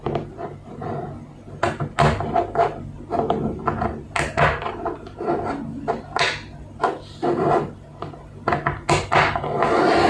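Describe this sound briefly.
Small 5 mm neodymium magnetic balls being handled: irregular sharp clicks as they snap together.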